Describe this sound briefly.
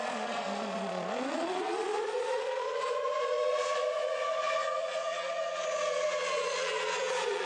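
Federal Signal Thunderbolt 1000T siren sounding the attack signal, a wavering wail.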